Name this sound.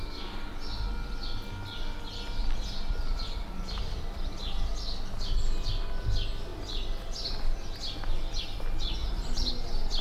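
bird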